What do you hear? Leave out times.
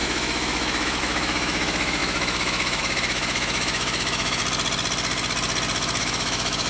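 Small diesel engine swapped into a Sears Suburban garden tractor, running steadily on one of its first runs after the swap.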